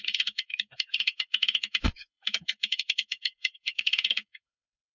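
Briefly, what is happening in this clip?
Rapid metallic clicking in several quick runs from a mainspring winder, its ratchet clicking as the winder is worked.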